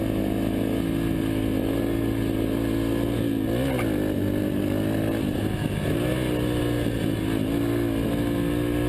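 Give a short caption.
Yamaha dirt bike's single-cylinder four-stroke engine running under way on a gravel trail, its pitch rising and falling with the throttle.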